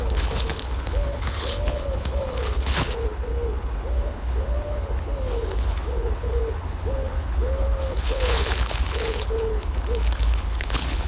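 A pigeon cooing in repeated phrases of low notes, one longer note and several short ones in each phrase, stopping a little over nine and a half seconds in. Footsteps and rustling on the leaf-litter path come and go, loudest near the end.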